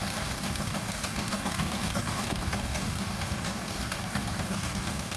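J.I. Case steam traction engine working under load as it pulls a subsoil plow. Its exhaust beats in a rapid, even chuff over a low mechanical rumble.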